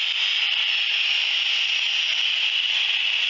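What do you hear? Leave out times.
Electric angle grinder running steadily with a high whine, its disc grinding on steel clamped in a vise.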